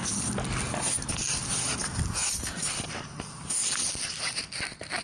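Handling noise from a phone camera: irregular rustling and scattered clicks and knocks as it rubs against clothing and is moved about.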